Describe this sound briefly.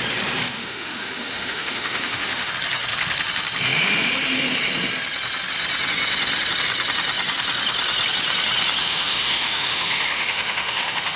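Battery-powered plastic Thomas & Friends toy trains running on plastic track: a steady whir of small electric motors and wheels rolling over the track, with a faint high whine.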